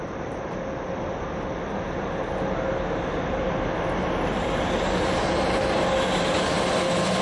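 An HXD1C electric locomotive hauling a passenger train approaches, its rumble growing steadily louder, with a steady whine held above it.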